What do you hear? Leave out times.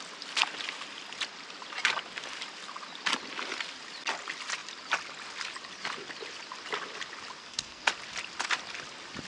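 Rainwater runoff trickling and sloshing, with many sharp clicks and splashes at irregular intervals.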